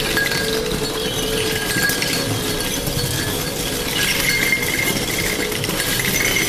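A cluster of small metal objects held against a large spinning percussion table, clinking and rattling continuously in a dense texture of fine ticks. Faint steady ringing tones sound underneath.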